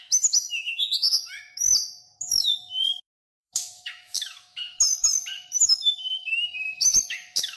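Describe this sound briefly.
Male hill blue flycatcher (sulingan/tledekan gunung) singing nonstop: a rapid, varied run of sharp chirps, trills and whistled phrases.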